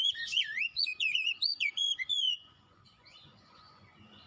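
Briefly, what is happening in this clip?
Oriental magpie-robin (kacer) singing.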